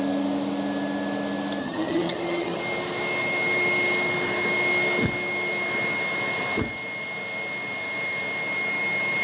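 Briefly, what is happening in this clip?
Numatic Henry canister vacuum cleaner running and drawing toilet paper into its hose inlet.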